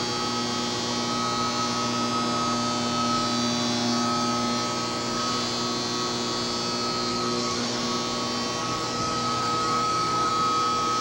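Steady electrical hum with several fixed tones over a constant hiss: the room tone of a telecom equipment room full of running power and switching gear.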